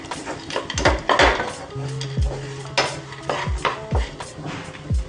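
A spatula stirring and scraping khoya with chopped cashews and almonds around a nonstick kadhai, in irregular strokes with knocks against the pan. The mixture is frying lightly in the ghee released from the roasted khoya.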